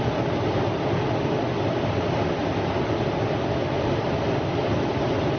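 2008 Toyota 4Runner engine idling steadily, heard from beneath the vehicle, with dirty automatic transmission fluid, pumped by the running engine, streaming from a line into a drain pan during a fluid exchange.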